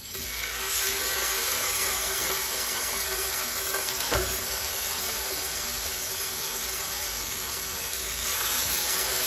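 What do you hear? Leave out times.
Raw meat cuts sizzling in hot olive oil in a frying pan.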